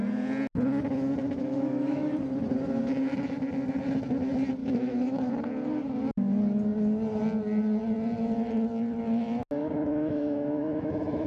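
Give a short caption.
Off-road racing car engines running at high revs, the pitch dipping and climbing with throttle lifts and gear changes; the sound jumps abruptly at several edits.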